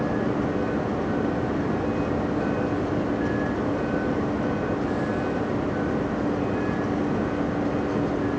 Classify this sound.
Soundscapes > Urban